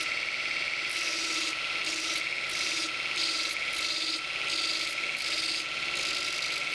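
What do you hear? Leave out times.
Burr King 960-272 belt grinder running with a steel blade being ground on the belt: a steady motor and belt whine, with a harsher grinding hiss that comes and goes as the blade meets the belt.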